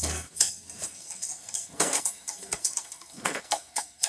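Wire whisk beating a thin egg, yogurt and milk quiche filling in a stainless steel bowl: quick, irregular strokes of the whisk swishing through the liquid and clicking against the metal bowl.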